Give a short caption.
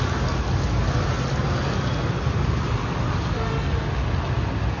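Busy street ambience dominated by motorbike and car traffic: a steady low engine rumble under a constant hiss.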